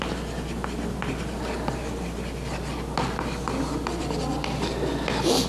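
Chalk writing on a blackboard: faint taps and short scratchy strokes as letters are formed, with a pause of about a second in the middle.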